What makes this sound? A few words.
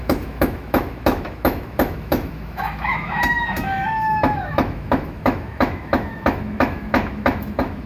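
rooster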